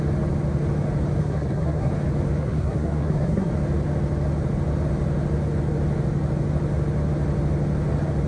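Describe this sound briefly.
Inside the cab of a Peterbilt 579 semi truck at highway cruise: a steady low engine drone with road noise.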